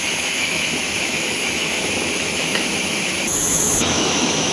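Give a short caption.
MSR WhisperLite Universal stove burning canister gas at full flame, a steady rushing burner noise, with the water in the aluminium kettle on it at a rolling boil.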